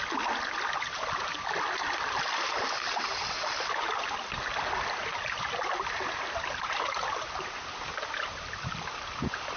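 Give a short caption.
Small waves lapping and gently splashing at the water's edge, a continuous soft wash dotted with little clicks and drips.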